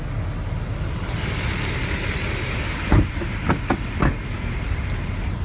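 Pickup truck door being shut as someone gets out of the cab: one loud clunk about two and a half seconds in, then a few lighter knocks, over a steady low rumble.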